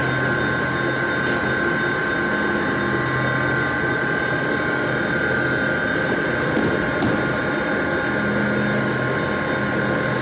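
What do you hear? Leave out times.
Steady drone of HDPE pipe-factory machinery.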